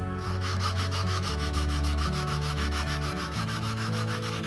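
Sandpaper wrapped around a PVC pipe sanding the edge of a carved wooden lure blank by hand: quick, even rubbing strokes, several a second, starting about half a second in.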